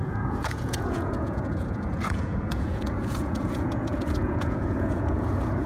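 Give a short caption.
Steady low outdoor rumble.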